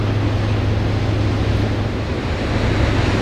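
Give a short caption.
Low steady drone of a passing cargo ship, mixed with wind rumbling on the microphone and water washing against the bank.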